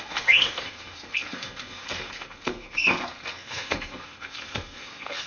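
Crumpled newspaper rubbed over window glass to dry it: irregular rustling and scrubbing strokes, with a few short squeaks of paper on glass, about half a second in and again near three seconds.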